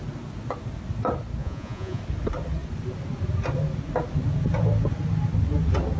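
Metal ladle clinking and scraping against a steel wok while food is stirred, in irregular taps over a low steady rumble.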